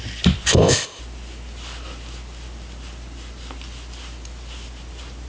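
A couple of short sharp taps about half a second in, then faint soft rubbing of fingertips spreading liquid foundation over the skin of the cheek, in a quiet room.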